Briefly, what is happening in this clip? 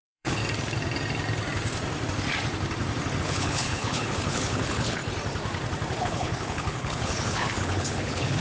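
Busy open-air market ambience: a motorcycle engine running nearby over background voices.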